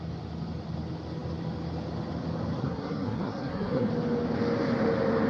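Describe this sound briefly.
Rice combine harvester's engine running steadily as it harvests the paddy.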